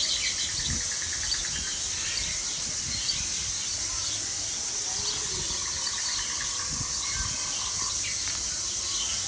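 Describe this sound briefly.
Outdoor ambience: birds chirping in short repeated trills over a steady high insect hum.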